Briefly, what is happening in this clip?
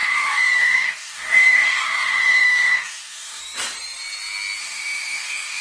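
Handheld rotary tool with a small bit grinding a groove along a crack in an old weathered wooden bench board. Its high whine drops in pitch as the bit bites into the wood and climbs back between passes.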